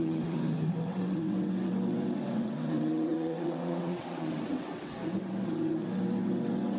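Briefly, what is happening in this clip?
Noble M12 GTO-3R's twin-turbocharged Ford Duratec V6 on a chassis dyno, pulling hard through the gears.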